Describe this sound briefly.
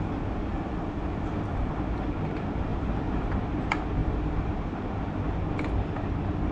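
Steady low machine hum.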